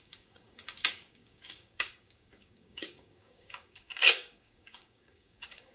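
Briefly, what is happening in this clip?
Scattered small clicks, crinkles and taps of duct tape being pressed and wrapped around a flashlight and a plastic part.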